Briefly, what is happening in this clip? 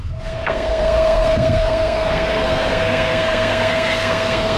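A hand brush scrubs dried salt off an aluminium bilge floor in quick, uneven scratchy strokes.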